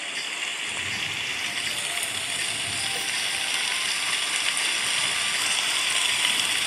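Heavy rain falling steadily, a dense, even hiss that grows a little louder.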